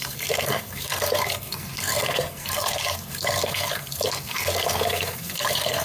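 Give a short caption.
Tap water pours into a rice cooker's inner pot of glutinous rice while a hand swirls and rubs the grains.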